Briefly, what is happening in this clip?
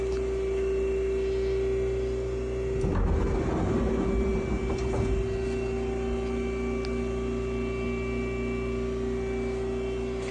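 Steady electrical hum of a powered-up Haas ST-20 CNC lathe standing idle.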